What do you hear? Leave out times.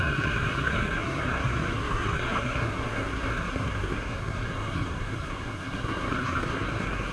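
Honda XR400R dirt bike's air-cooled single-cylinder four-stroke engine running steadily under throttle through sand, heard from a helmet camera.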